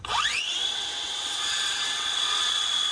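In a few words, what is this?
circular saw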